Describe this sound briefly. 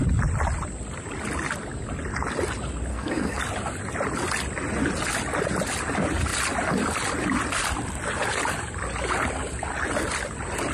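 Shallow muddy water splashing and sloshing in irregular strokes as a seine net is dragged through it and people wade alongside.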